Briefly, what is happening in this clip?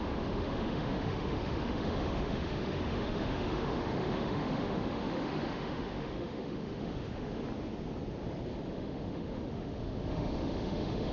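Ocean surf washing steadily onto a beach, with wind buffeting the microphone.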